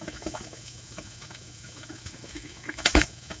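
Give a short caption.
Seasoned salt shaken in a light patter over burger patties on a gas grill, with the patties faintly sizzling.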